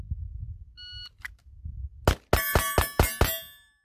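Shot-timer start beep. About a second later, a Smith & Wesson M&P 2.0 Metal pistol fires a rapid string of five shots, roughly a quarter second apart. Steel targets ring with each hit and the ringing dies away after the last shot.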